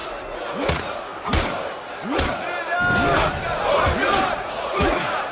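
A crowd of men shouting and yelling around a fight, with several heavy blows landing as thuds, the first two close together about half a second in and another near the end.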